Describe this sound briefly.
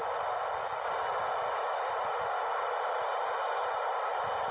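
Steady, loud hiss of static from an Icom ID-4100A 2m/70cm transceiver's speaker, the receiver open with no signal on the satellite downlink.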